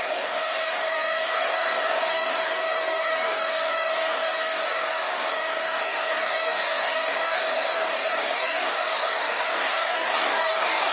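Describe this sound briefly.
EWS Class 66 diesel locomotive, with its EMD two-stroke V12, standing with its engine running: a steady whine of several high tones over a hiss.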